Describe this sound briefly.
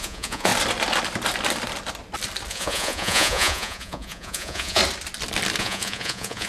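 Plastic bags crinkling and rustling in irregular bursts as they are handled and packed, with a few light knocks.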